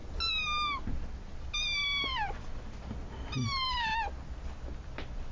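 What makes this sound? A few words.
kitten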